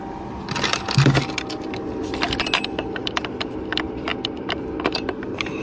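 Irregular small plastic and metal clicks and rattles as a fish lip-grip and hanging scale are picked up and handled on a boat, with one louder knock about a second in and a steady faint hum underneath.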